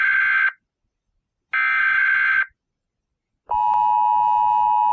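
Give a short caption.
Emergency Alert System tones.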